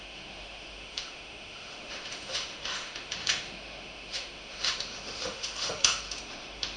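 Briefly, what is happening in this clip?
Abyssinian cat crunching dry kibble, with pieces clicking against its ceramic bowl.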